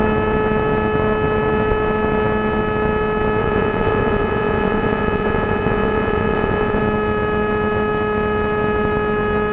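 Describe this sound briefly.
Multistar Elite 2204 brushless motor spinning a 6x3 Gemfan propeller on a Wing Wing Z-84 flying wing in flight: a steady whine. Its pitch sags slightly.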